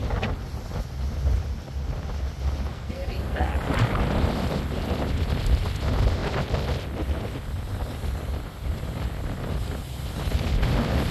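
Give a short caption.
Wind buffeting the microphone on a moving boat out on open water.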